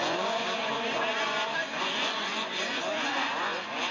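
A pack of racing snowmobiles accelerating hard off the start together, many engines revving at once, their pitches rising and falling over one another.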